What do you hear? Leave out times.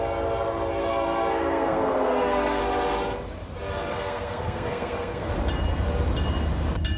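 Diesel freight locomotive horns.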